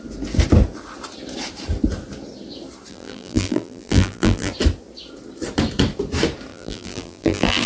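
Kittens scrambling on cardboard boxes: an irregular series of short scratches, taps and rustles of claws and paws on cardboard, the loudest cluster near the end.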